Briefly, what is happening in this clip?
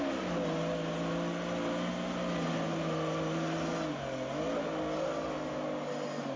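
Off-road 4x4 vehicle's engine revving, its pitch holding steady, sagging and climbing again several times.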